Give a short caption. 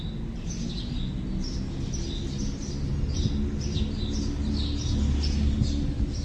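Small birds chirping over and over, many short high calls overlapping, over a steady low rumble.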